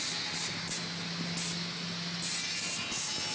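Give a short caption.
Paint spray gun triggered in short bursts, each a brief high hiss, coming in clusters.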